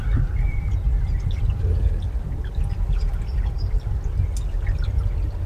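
Wind buffeting an outdoor microphone: a continuous, uneven low rumble, with a few faint short high sounds above it.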